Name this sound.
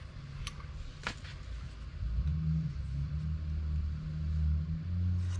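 vehicle engine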